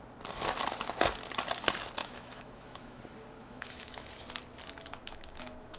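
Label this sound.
paper wrapper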